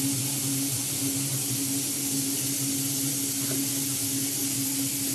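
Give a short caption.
Compressed-air blast hissing steadily from a nozzle aimed at the work to blow the chips away. Under it, the steady hum of a metal lathe running during a knurling pass.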